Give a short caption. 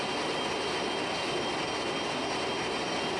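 Steady rushing noise on the flight deck of an Airbus A340-300 with its four CFM56 jet engines running, heard from inside the cockpit, with a faint steady high tone and no distinct events.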